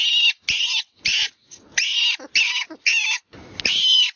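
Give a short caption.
FoxPro 'Vermin Pest Control' rat and rodent distress call, as used to lure in foxes.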